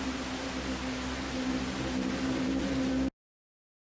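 Television static: a steady hiss with a low electrical hum under it, cutting off suddenly a little over three seconds in.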